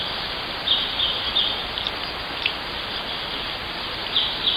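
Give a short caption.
Steady faint hiss from a trail camera's microphone, with soft high chirping calls coming in quick runs of two or three, several times.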